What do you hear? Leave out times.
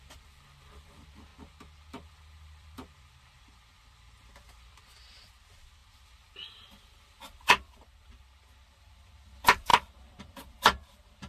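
Kitchen knife chopping unpeeled potatoes on a wooden cutting board.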